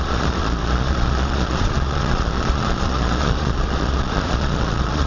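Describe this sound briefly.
Steady rush of wind buffeting the microphone of a moving vehicle, with road and running noise underneath and no distinct engine note.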